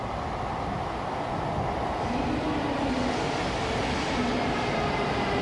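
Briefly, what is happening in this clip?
N700S-series shinkansen braking into a station platform: a growing rush as the train runs in.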